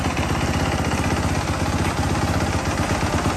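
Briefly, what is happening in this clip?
2022 Yamaha YZ dirt bike's single-cylinder engine idling steadily on its stand, still warming up after a cold start.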